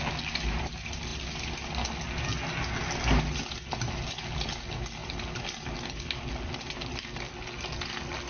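Egg-dipped tikoy (sticky rice cake) sizzling and crackling steadily in hot oil in a frying pan, with a few light clicks of metal tongs and a fork against a bowl.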